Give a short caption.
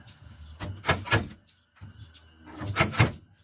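Dent-puller spot welder working on a car bonnet.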